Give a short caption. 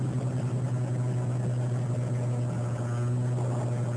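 1989 Arctic Cat Jag 340 snowmobile's two-stroke engine running at a steady pace under way.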